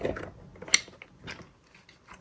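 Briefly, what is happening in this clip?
Toy packaging being handled and opened by hand.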